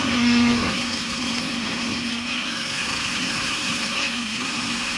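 Honda Super Cub 50's small single-cylinder four-stroke engine running steadily at low speed, a steady hum that wavers slightly. A louder low rumble drops away about a second in.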